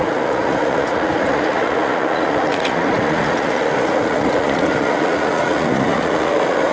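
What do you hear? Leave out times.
OSE class 220 diesel-electric locomotive hauling a passenger train in on the station track, its steady engine hum slowly growing louder as it approaches, with a few faint clicks.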